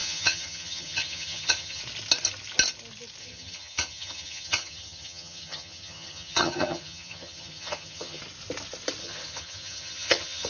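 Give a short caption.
Chicken and pork pieces sizzling in a metal wok over a wood fire, with a metal spatula scraping and clinking against the pan in frequent irregular clicks as the meat is stirred and browned with onion and garlic.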